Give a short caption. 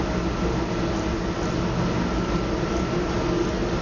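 Crematorium furnace running with a steady mechanical hum and drone, with a faint high whine and a few light clicks.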